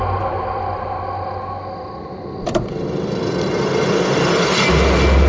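SUV engine running as the vehicle pulls up, with a sudden louder surge about two and a half seconds in and a deep rumble swelling near the end.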